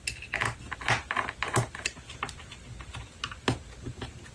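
A small Torx screwdriver clicking and ticking as it loosens the T5 Torx screws holding the fan of an M2 Mac Mini: a string of faint, irregular clicks, the loudest about a second in.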